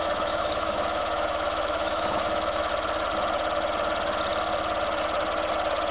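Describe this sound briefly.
Domestic sewing machine running steadily at an even speed, free-motion quilting through a quilt sandwich.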